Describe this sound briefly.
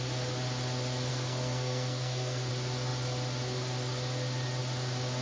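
Fingerless single facer on a corrugating line running steadily: a loud, even low hum with several steady higher tones above it and a hiss, as paper webs feed in and single-face board runs out onto the bridge.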